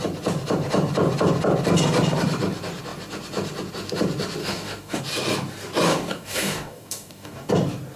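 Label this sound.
chisel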